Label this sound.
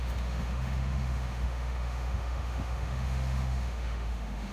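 diesel engine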